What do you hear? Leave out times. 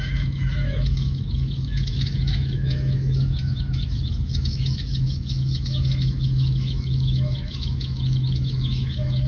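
Scattered bird chirps over a steady low motor hum.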